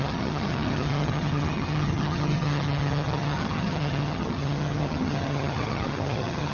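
Steady low engine drone of a running motor vehicle, with a constant hum over a noisy rumble.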